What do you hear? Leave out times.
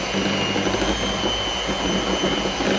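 Electric hand mixer running at a steady speed, its beaters churning through butter, condensed milk and vanilla in a bowl to cream it smooth.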